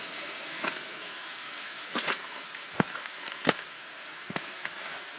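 A hiker's footsteps on a rocky trail: irregular sharp steps and knocks, the loudest a little past the middle, over a steady hiss.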